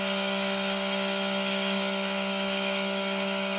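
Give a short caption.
Light clicks and scrapes as a small cardboard toy box and a die-cast model are handled on a cutting mat.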